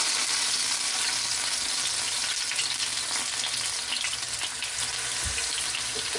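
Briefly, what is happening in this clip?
Small tortillas dipped in red chile sauce frying in hot oil in a nonstick griddle pan, sizzling steadily.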